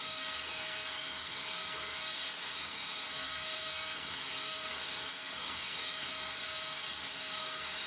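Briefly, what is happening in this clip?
CNC spindle running steadily while a small end mill cuts a round pocket into a brass plate: a continuous high-pitched whine and cutting hiss, with a fainter tone pulsing evenly under it.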